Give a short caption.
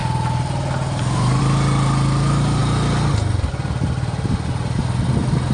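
Suzuki motorcycle engine running while being ridden, heard from the rider's seat.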